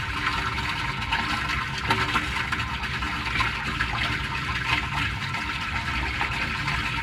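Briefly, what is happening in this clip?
Water gushing steadily out of a pipe outlet and splashing into a concrete drain pit: the line is running freely with its blockage cleared.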